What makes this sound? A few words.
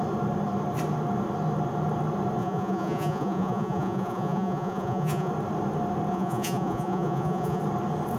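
hair-removal wax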